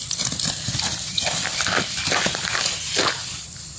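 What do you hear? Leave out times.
Two dogs at play in grass.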